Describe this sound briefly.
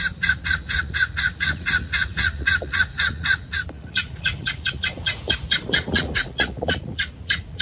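Guineafowl calling.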